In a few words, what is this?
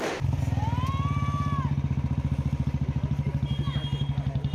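vehicle engine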